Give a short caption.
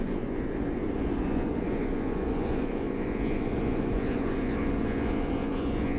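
Kawasaki Z250's parallel-twin engine running while the bike cruises on the road, heard close up with wind noise on the helmet microphone.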